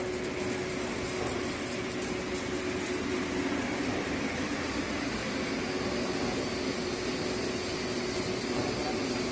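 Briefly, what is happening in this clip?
Steady workshop noise: a constant electrical hum and the whir of a large pedestal fan.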